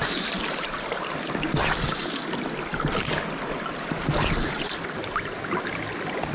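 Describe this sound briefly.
Shallow river current running over stones, with scattered small knocks and clicks and occasional gusts of wind on the microphone.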